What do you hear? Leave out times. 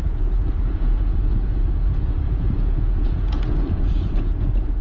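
Steady rumble of wind buffeting the microphone and bicycle tyres rolling on asphalt while riding, heaviest in the deep lows. Scattered small ticks run through it.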